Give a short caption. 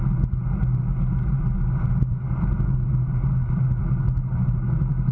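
Steady wind rush and low rumble on the microphone of a camera mounted on a road bike's handlebars, with the bike racing at about 24 mph.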